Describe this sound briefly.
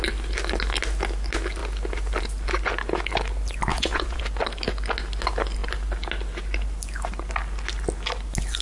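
Close-miked eating sounds of ice cream cake: bites taken from a fork and chewed, with many small sharp clicks and wet mouth smacks coming irregularly.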